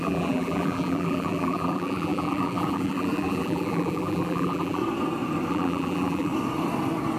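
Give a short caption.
Long-handled gas torch burning steadily with a loud rushing flame as it heats a bronze cymbal for annealing.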